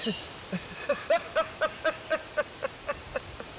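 An animal calling: a quick series of short chirping notes, about four a second, loudest in the middle and thinning out toward the end.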